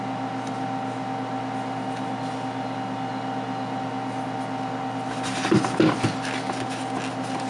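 A steady hum with several even tones from an appliance or fan. About five seconds in, the smartphone is set down on the desk with two or three knocks, followed by light rustling and clicks as a microfiber cloth starts wiping its screen protector.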